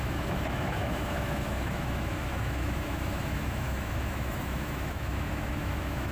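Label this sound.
construction machinery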